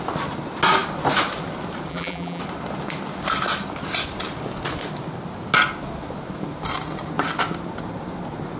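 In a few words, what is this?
tongs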